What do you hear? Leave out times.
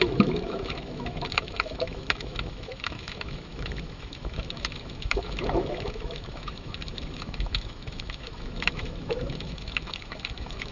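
Underwater sound through a GoPro's waterproof housing: a muffled wash of moving water with scattered sharp clicks and crackles throughout.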